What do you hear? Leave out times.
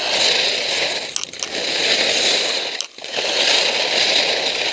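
Skis scraping and hissing over snow through a series of turns on a steep slope. The sound comes in surges with short breaks.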